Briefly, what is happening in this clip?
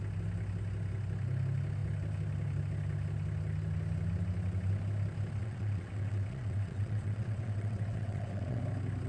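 Four-wheel-drive vehicle's engine idling with a steady low hum.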